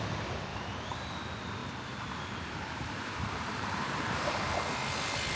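Street traffic noise: a passing vehicle, loudest at the start and fading over the next few seconds, with a short thump near the end.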